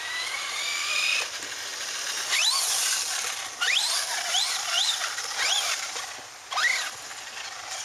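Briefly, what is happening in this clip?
Traxxas Slash 4x4 RC truck's electric motor whining.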